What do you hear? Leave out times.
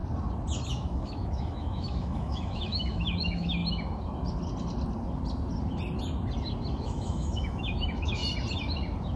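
Several small birds chirping in quick, repeated bursts throughout, over a steady low background rumble.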